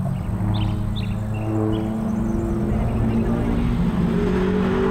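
Competing rally car approaching at speed along a tarmac stage, its engine faint at first and growing steadily louder toward the end as it nears.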